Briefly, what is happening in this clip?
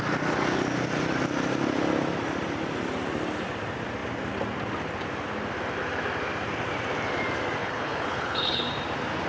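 Street traffic heard while moving slowly: motorbike engines running and passing, over a steady haze of road and wind noise.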